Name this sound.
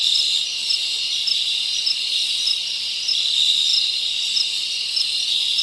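insects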